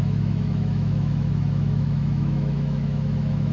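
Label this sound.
lawn mower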